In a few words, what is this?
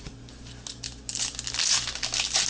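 card pack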